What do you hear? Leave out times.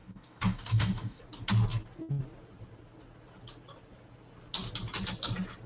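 Typing on a computer keyboard.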